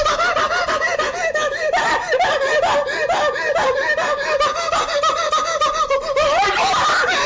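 A young man laughing in a high, wavering, breathy giggle that pulses on without a pause.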